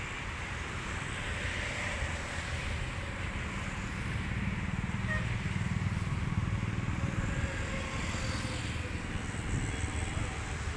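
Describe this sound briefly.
Boeing 737 jet engines heard across the airfield.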